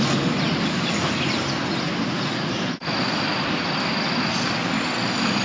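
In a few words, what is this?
park ambience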